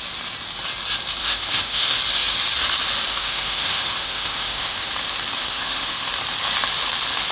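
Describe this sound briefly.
Pieces of duck sizzling and crackling in hot fat in a non-stick frying pan.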